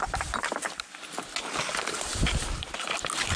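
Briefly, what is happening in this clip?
Footsteps crunching and scraping over loose volcanic rock, with trekking-pole tips clicking on the stones in sharp, irregular clicks.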